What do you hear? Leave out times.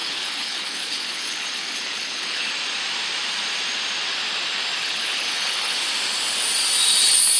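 Container freight wagons rolling past over points, wheels rushing steadily on the rails.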